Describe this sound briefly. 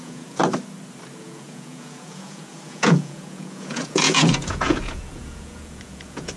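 Hard knocks on a fishing boat as a rod is handled at the rod holders.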